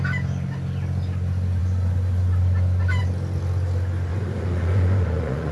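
A young chicken peeping briefly, twice, over a loud steady low hum.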